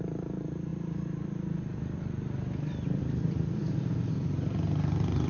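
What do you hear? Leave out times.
Birds chirping and a steady high insect whine.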